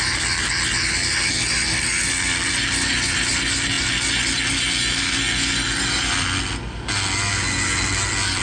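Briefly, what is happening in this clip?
Dremel rotary tool running at high speed, its abrasive stone bit grinding and polishing the inside of an aluminium cylinder head port: a steady high-pitched whine with a scratchy hiss.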